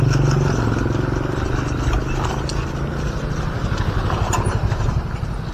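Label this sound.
motorcycle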